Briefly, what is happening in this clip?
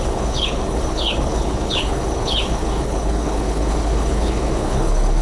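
A bird chirping.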